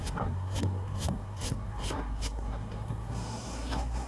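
A sharp knife scoring the skin of a pork belly: a quick series of short, crisp cutting strokes, about two or three a second, over a low steady hum.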